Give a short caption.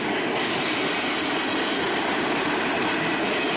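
Steel wheels of a passing freight train of empty flatcars rolling on the rails: a steady, loud rolling noise with faint high ringing tones over it.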